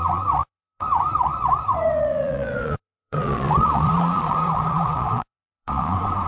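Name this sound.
siren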